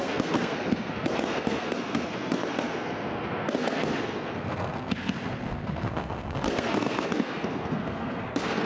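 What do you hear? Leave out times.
Professional fireworks display in a continuous barrage: shells launching and bursting overhead in rapid, overlapping bangs with no pause.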